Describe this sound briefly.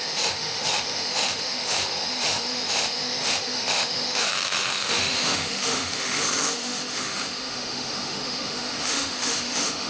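Motor-driven banana-stalk chopper running with a steady hum while banana stalks are fed in.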